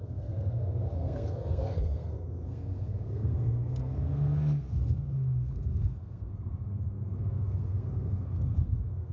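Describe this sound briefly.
A small Abarth hatchback's engine and road noise, heard from inside the cabin while driving, with a steady low rumble throughout.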